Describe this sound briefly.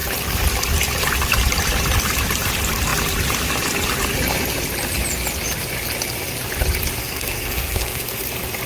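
Water trickling and flowing through a small irrigation ditch beside flooded rice paddies, a steady gentle running sound.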